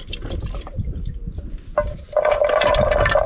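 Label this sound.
pouring liquid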